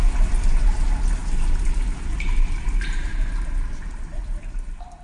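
A dark ambient sound bed: a low, steady rumble with faint dripping, fading away toward the end.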